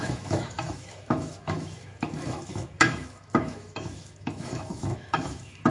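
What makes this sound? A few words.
spatula stirring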